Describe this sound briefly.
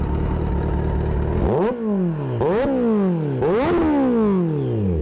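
Loud motorcycle engine idling steadily.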